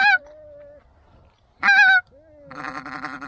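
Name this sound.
goose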